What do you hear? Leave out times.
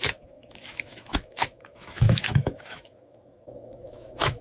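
Glossy slime being squished, folded and stretched by hand, giving a dense, irregular run of sticky clicks and pops.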